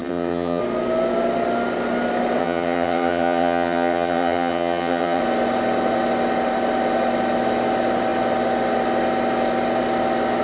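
Metal lathe running under power, turning a scratch-built two-cylinder model steam engine in its chuck to run in its new piston washers. A whine rises in pitch over the first couple of seconds as the lathe comes up to speed, then holds steady.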